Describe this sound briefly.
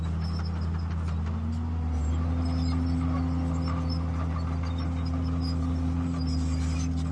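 Heavy diesel engine of earthmoving machinery running.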